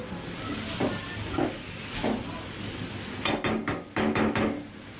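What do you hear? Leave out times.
Onions and capsicum sizzling in a metal kadai while a metal spatula stirs and scrapes them, clinking against the pan, with the stir-fry almost done.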